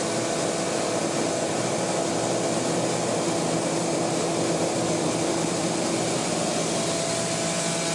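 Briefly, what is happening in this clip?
Milling machine spindle running and cutting a thin sheet workpiece: a steady, loud machining noise with a few held whining tones.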